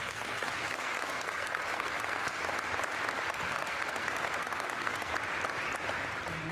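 Audience clapping in applause, a dense patter of many hands that sets in at once and dies away near the end.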